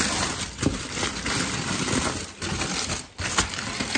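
Aluminium foil crinkling and crackling as hands unfold it. The crinkling is dense for the first two and a half seconds, then thins to a few sharp crackles.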